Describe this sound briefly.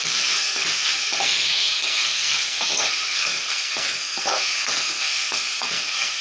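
Vegetables in sauce sizzling as they stir-fry in a metal kadai, stirred with a perforated metal skimmer that scrapes and clicks against the pan.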